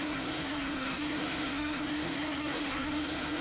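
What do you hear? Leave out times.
Honda S2000's four-cylinder engine idling steadily at a normal idle. The owner wonders whether its sound points to a timing chain tensioner problem.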